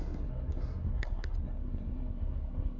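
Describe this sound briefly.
Volvo XC90 3.2 l engine idling, a steady low hum heard from inside the cabin.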